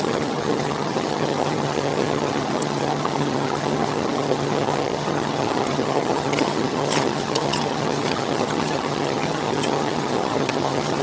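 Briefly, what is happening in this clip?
Steady rush of flowing stream water.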